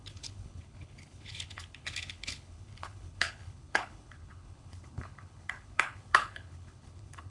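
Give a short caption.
Light plastic clicks and handling.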